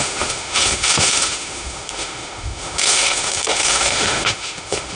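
Dry, dead beech branches being snapped off a tree by hand for firewood: several sharp cracks, with the twigs and foliage rustling between them.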